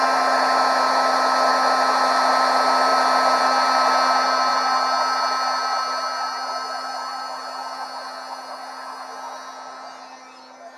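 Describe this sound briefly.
Embossing heat gun blowing steadily while it melts white embossing powder on a stamped sentiment, with a steady motor hum under the rushing air.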